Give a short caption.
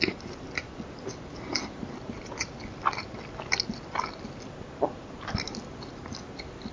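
Close-miked chewing of soft, sticky fermented rice cake with red bean paste filling (janggijitteok): irregular wet mouth clicks and smacks, some sharper than others.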